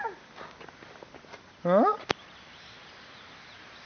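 Small white dog giving a short high whimper at the start, followed a couple of seconds later by a sharp click.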